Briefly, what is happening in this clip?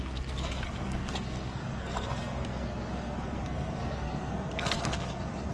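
River water sloshing and lapping close to the microphone at the shallow edge, with splashes from a hooked rainbow trout being drawn in to the bank.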